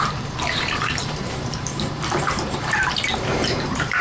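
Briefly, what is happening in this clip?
Small splashes and drips of bath water in a plastic baby bath as a hand washes a baby, in scattered short sounds.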